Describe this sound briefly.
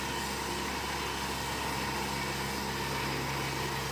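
Borewell drilling rig's engine and air compressor running steadily while compressed air blows groundwater up out of the bore in a continuous gushing spray. The heavy flow is the sign that the bore has struck water.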